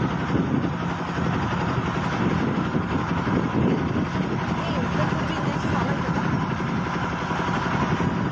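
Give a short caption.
A boat engine running steadily at cruising speed, a constant loud drone with a steady hum.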